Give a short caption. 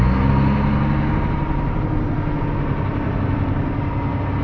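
Vehicle engine running steadily, heard from inside the cab.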